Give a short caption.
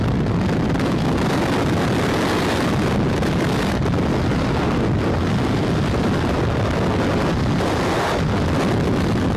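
Loud, steady rush of wind buffeting the camera microphone as a skydiver falls through the air, starting at the open aircraft door and continuing through freefall.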